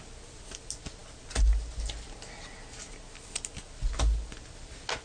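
Panini Select football cards being handled and flipped through by hand: light clicks and flicks of card on card, with a soft thump about one and a half seconds in and another about four seconds in.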